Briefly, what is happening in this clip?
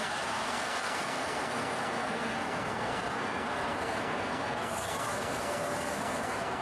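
New Jersey Transit commuter train of MultiLevel double-deck coaches rolling into the station past the platform.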